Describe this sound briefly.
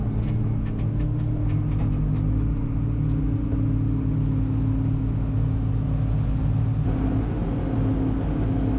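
Tractor and self-propelled forage harvester running steadily under load in the corn, a continuous engine drone heard from inside the tractor cab.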